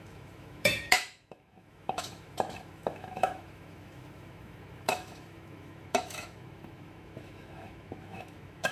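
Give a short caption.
A metal cooking utensil clanking and scraping against a pan while a vegetable stir-fry is stirred. The clanks come irregularly, in short clusters.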